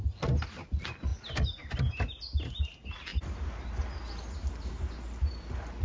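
A quick run of sharp knocks and clicks with a few short bird chirps among them. After about three seconds this gives way to a steady low rumble with a few soft thumps.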